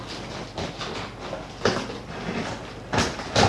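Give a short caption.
Scissors cutting packing tape on a large cardboard box and the flaps being pulled open: irregular scrapes, crackles and rustles of tape and cardboard.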